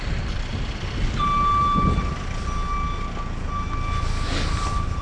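Steady low outdoor rumble, with a thin high steady tone that comes in about a second in and holds for about four seconds.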